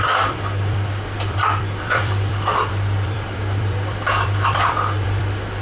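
Cookware knocking and clattering on the stove: a metal utensil striking a pot several times, in short separate knocks with pauses between them, over a steady low hum.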